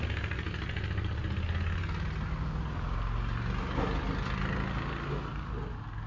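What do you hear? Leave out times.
Motor vehicle engine running with road noise, its low engine note shifting up and down in pitch as it goes.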